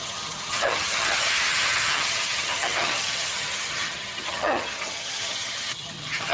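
Sizzling in an aluminium pressure cooker as soaked, drained rice goes into hot oil and masala, loudest for a second or two and then easing. A ladle stirs and scrapes through the rice four times, about every two seconds.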